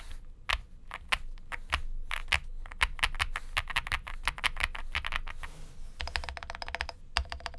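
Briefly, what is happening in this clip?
Typing on an Owlab Spring Alice-layout mechanical keyboard with lubed C3 Banana Split linear switches, an FR4 plate and GMK keycaps: fast runs of key clacks in bursts, broken by a few brief pauses.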